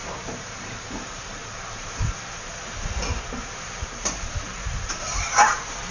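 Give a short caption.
Chopped greens sizzling in a metal kadai on a gas flame as their water cooks down, with a spatula stirring through them.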